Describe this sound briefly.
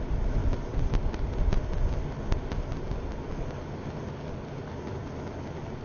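A 1996 Chevy K1500's 6.5-litre turbo-diesel V8 cranking and firing raggedly on a cold start, slow to catch because its glow plugs are bad.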